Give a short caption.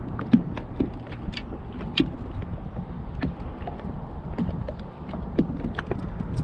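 Scattered small knocks and clicks at uneven intervals from handling a just-caught crappie and fishing rod aboard a boat, over a steady low rumble of wind and water.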